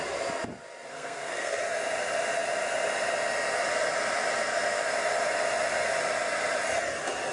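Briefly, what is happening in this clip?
Handheld hair dryer running steadily, blowing on short hair.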